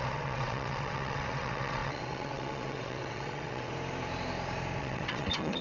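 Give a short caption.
Steady hum of running machinery or an engine, its pitch and tone changing abruptly several times.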